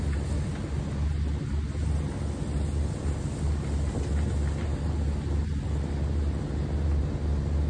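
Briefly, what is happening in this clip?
Heavy diesel engine running steadily at constant speed, a deep hum with a broad hiss over it.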